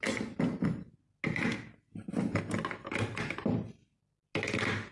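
Handling knocks and clatter: batteries going into the plastic hull of a toy remote-control boat, and the boat and its remote being knocked against and set down on a wooden table, in four or five separate bursts.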